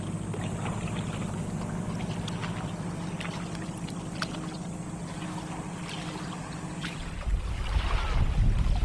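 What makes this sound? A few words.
engine, wind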